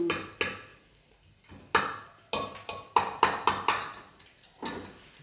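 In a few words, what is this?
spoon and pot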